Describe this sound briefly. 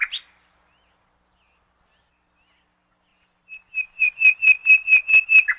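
A small bird chirps in short bursts of rapid repeated notes, with quiet pauses between phrases.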